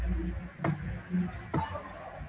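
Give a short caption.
Four sharp, irregularly spaced clicks of a computer mouse, the third the loudest, over a faint low background hum.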